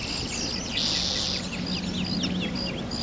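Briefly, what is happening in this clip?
Countryside ambience.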